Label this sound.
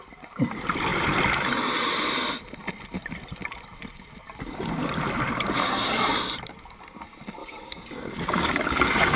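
scuba bubbles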